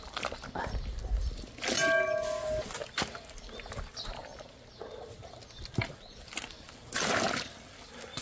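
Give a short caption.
Freshly boiled bamboo shoots being handled out of a cast-iron cauldron of hot water: irregular splashes, drips and knocks of the shoots against the water and a metal colander.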